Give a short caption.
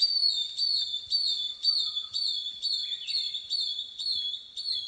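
A few sharp clicks.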